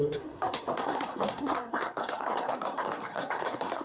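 A woman's voice ends the last word of a poem, then a small audience applauds from about half a second in, with separate claps audible.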